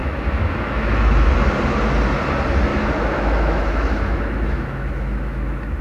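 Steady low rumble and hiss of background noise, swelling about a second in and easing off after about four seconds.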